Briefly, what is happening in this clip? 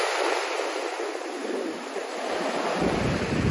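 Surf breaking and washing up over a shingle beach, a steady hiss of water over pebbles.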